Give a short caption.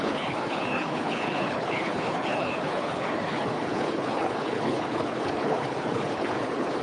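Mountain river rushing steadily, a constant hiss of fast-flowing water.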